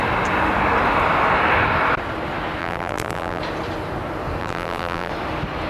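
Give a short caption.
Jet airliner engine noise in three cut-together clips.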